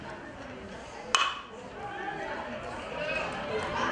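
Metal baseball bat striking a pitched ball: one sharp ping with a short ring about one and a half seconds in, over the chatter of spectators.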